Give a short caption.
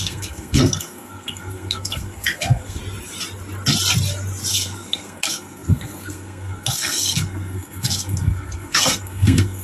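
Close, wet chewing and lip-smacking of people eating curry and rice by hand, with soft squelches of fingers mixing the food.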